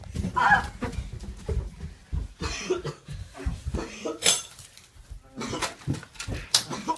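A group of people shuffling and stepping hurriedly while carrying someone, with irregular footfalls, bumps and knocks, short grunts and vocal noises, and a sharp click about four and a half seconds in.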